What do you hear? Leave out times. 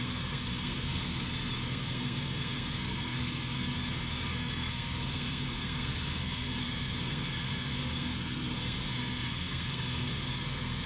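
Steady drone of a CZAW SportCruiser light aircraft's Rotax 912 flat-four engine and propeller in level flight.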